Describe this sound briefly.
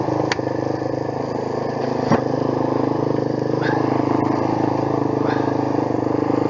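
Quad bike (ATV) engine idling steadily while the machine sits stuck in mud.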